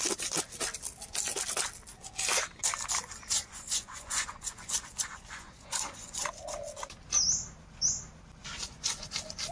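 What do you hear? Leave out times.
A knife scraping scales off a fish in many quick scratchy strokes, with a few brief bird chirps.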